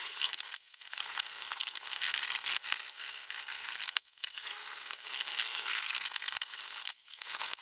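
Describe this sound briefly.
Scouring pad scrubbing soapy burnt-on grease off the bottom of a metal frying pan.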